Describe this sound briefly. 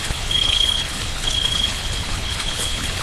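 Steady rain falling on puddles.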